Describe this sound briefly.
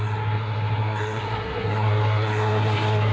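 Freight train of tarpaulin-covered wagons passing close by along the track, loud.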